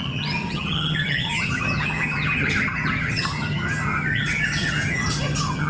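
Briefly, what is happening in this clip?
Many caged white-rumped shamas (murai batu) singing against one another at once, a dense unbroken tangle of rapid whistles, squawks and chattering phrases. A steady low hum runs underneath.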